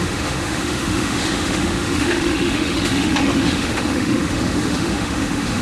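Outdoor ambience: birds chirping in short calls over a steady low rumble, with a single light click about three seconds in.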